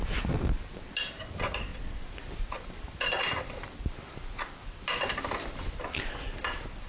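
Metal tools and parts being handled: a series of short, ringing metallic clinks and rattles, about seven over several seconds, with a dull thump near the start.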